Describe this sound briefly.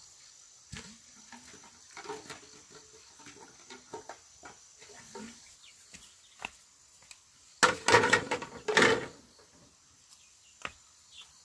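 Hollow green bamboo poles clattering and knocking against each other as they are dropped onto a dirt yard.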